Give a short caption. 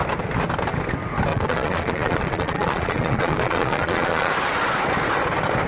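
Firecrackers packed inside burning Dussehra effigies going off in a loud, dense, continuous crackle with scattered bangs.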